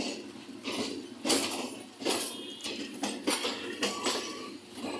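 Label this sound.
train wheels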